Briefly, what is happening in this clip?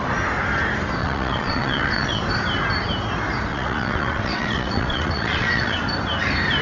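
Birdsong.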